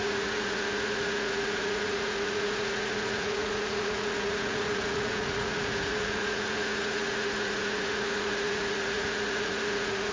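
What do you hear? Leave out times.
A Drift X170 powered parachute's engine and propeller running steadily at high power: a loud, even drone whose pitch holds constant.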